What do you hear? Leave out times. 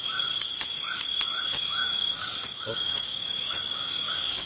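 Loud night chorus of crickets and other insects.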